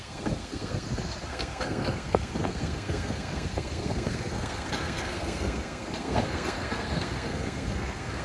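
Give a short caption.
City street traffic at a tram crossing: the fluctuating noise of cars, motor scooters and trams passing.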